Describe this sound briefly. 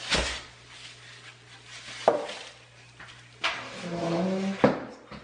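Cardboard box and foam packing being handled while unboxing a pressure cooker.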